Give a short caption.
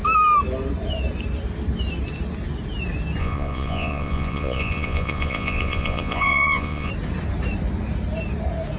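Birds chirping repeatedly in the background.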